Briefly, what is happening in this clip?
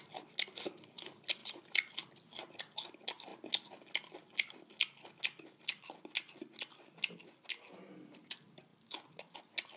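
Close-miked chewing and mouth smacks of someone eating jeera rice and fried buffalo tongue, with many sharp, irregular clicks.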